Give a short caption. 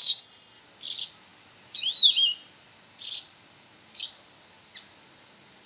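Red-whiskered bulbul singing.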